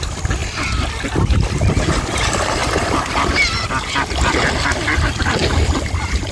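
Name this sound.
goose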